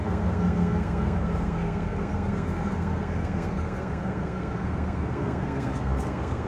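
Solaris Urbino 12 IV city bus under way, heard from inside the passenger cabin: a steady low engine drone with road noise and a faint steady high whine.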